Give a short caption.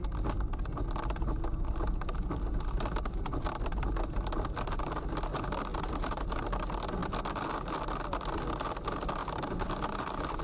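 Marble-sized hail hitting the car's roof and windscreen, a dense, unbroken clatter heard from inside the cabin, with the car's running and road noise underneath. It starts suddenly and keeps on steadily.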